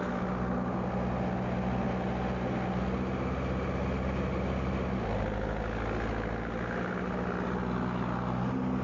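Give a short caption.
Compact four-wheel-drive tractor's engine running at low speed.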